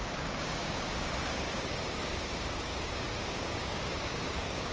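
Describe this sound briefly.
Dettifoss waterfall: a powerful cascade of river water plunging into a canyon, heard as a steady rushing noise.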